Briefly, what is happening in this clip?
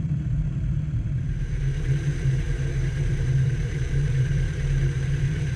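Piper PA28-161 Warrior II's four-cylinder Lycoming piston engine and propeller running steadily at low power while the aircraft taxis, a deep drone.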